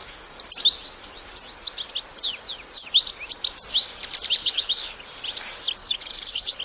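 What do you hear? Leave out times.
European goldfinches, adults and fledglings, twittering in fast runs of high chirps.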